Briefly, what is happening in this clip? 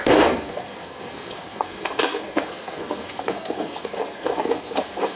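Small clicks, taps and rattles of parts being handled and fitted on a small engine's shroud.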